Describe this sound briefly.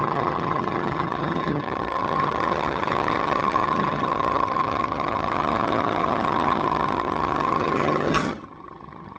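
Scania R 490 truck's diesel engine idling steadily.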